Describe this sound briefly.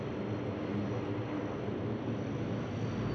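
Lockheed C-130 Hercules four-engine turboprops taxiing past close together, a steady loud propeller drone with a constant high turbine whine on top.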